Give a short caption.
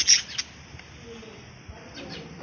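A group of budgerigars chirping and chattering in bursts of rapid, high notes, with short lulls between the bursts.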